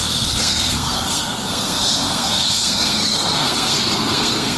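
Propane roofing torch burning steadily, heating the underside of a roll of torch-down modified-bitumen membrane as it is laid.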